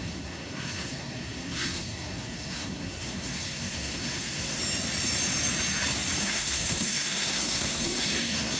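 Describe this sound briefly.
Freight train cars rolling past on a curve.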